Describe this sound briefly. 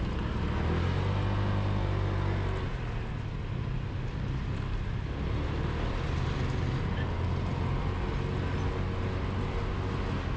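Motorcycle engine running on the road under rushing wind noise, its note rising and falling with the throttle.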